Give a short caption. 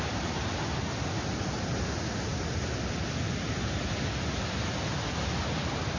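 Rhine Falls, a large waterfall, heard close up as a loud, steady rush of falling water.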